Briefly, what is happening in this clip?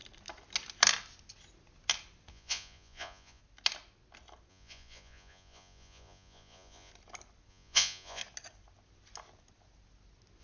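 Irregular small clicks, taps and light rattles of hands handling electrical wires, connectors and plastic turn-signal lamp parts.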